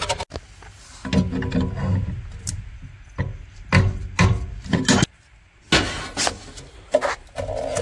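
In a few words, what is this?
vacuum cleaner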